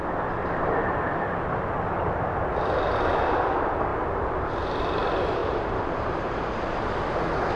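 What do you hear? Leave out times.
Jet engine roar of a landing Airbus A350-900.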